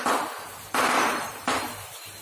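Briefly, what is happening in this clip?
Chalk writing on a chalkboard: about six strokes, each starting with a sharp tap and trailing off in a short scratch.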